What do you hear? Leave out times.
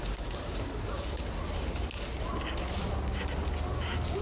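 Fixed-blade knife carving a hazel stick: irregular sharp clicks and scrapes as the blade shaves and snaps off wood, trimming the cross cuts down to single points.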